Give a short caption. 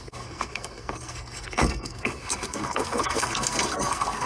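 Washer-fluid level sensor pulled from its pressure-fit seal in a plastic washer reservoir.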